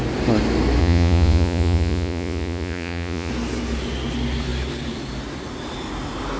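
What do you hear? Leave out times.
Street traffic.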